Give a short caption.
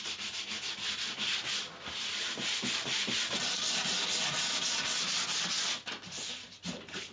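Sandpaper rubbed by hand over the epoxy and fibreglass coated blade of a wooden canoe paddle, in quick, steady strokes: the cured epoxy is being sanded back.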